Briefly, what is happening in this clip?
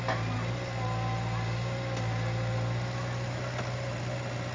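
Kobelco SK03 crawler excavator's diesel engine running steadily while the arm and bucket work the dirt, with a wavering whine above the engine hum.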